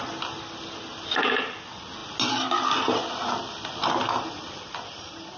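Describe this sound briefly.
A steel slotted spoon scrapes and knocks against a steel kadai as it scoops fried masala peanuts out of the oil, over a faint sizzle of the hot oil.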